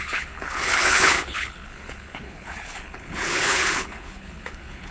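Two brief rubbing, scraping noises, one about a second in and one at about three and a half seconds, over a steady low hum.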